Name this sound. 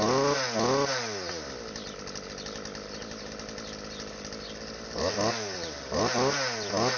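chainsaw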